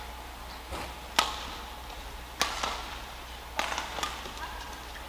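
Badminton rackets striking the shuttlecock back and forth in a rally: four sharp hits a little over a second apart, over a steady low hum.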